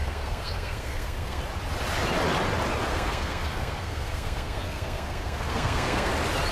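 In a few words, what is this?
ocean waves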